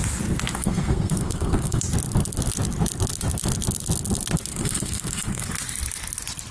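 Charcoal fire crackling and popping with many sharp snaps while it is being fanned, over a low rush of air; it catching well. The sound cuts off abruptly near the end.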